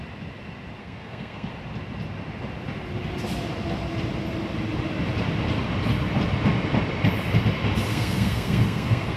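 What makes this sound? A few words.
train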